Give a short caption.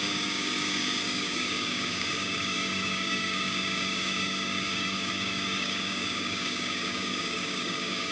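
A road vehicle's engine running steadily while driving at speed, over road and wind noise.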